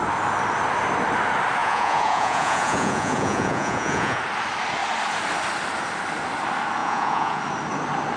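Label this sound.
road traffic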